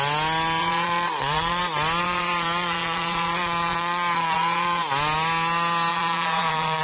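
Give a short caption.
Stihl MS 381 two-stroke chainsaw cutting through a large teak log.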